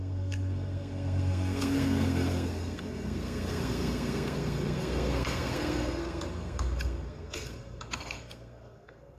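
A motor vehicle engine passing by, swelling in loudness and then fading away. A few light clinks of a metal spoon and fork come through near the end.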